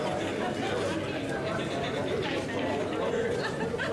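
Background chatter of many people in a large hall, with no single clear voice, and a few brief sharp clicks.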